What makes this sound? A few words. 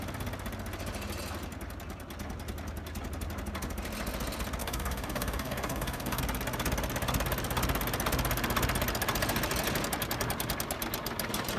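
tractor engine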